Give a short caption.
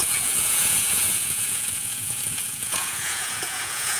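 Yard-long beans and onion sizzling in hot oil in a metal wok (kadai) while a metal spatula stirs them, with a few sharp clicks of the spatula against the pan over a steady frying hiss.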